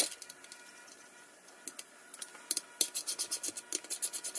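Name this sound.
ratchet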